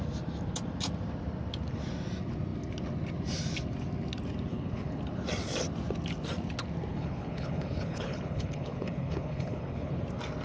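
Steady low engine hum, with a few sharp clicks and short scrapes of chopsticks against metal and ceramic bowls during a meal.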